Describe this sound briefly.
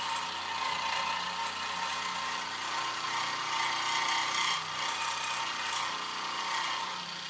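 Compact 20V cordless reciprocating saw cutting through steel bar stock held in a vise. The blade makes a steady buzzing rasp in the metal, and its pitch drifts up and down with the motor speed.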